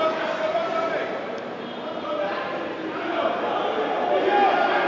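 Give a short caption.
Arena crowd noise: many voices shouting and talking at once.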